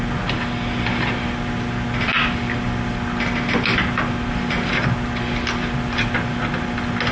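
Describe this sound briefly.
Scattered light clicks and taps of a circuit board being handled as an expansion card's connectors are pressed down onto the main board's pin headers, over a steady low hum.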